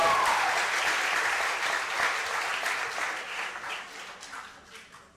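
Audience applauding, with a high cheering whoop at the start; the clapping thins out and dies away over the last couple of seconds.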